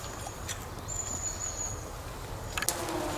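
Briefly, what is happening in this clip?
Small wood fire crackling in a perforated metal camping stove, with a few sharp clicks.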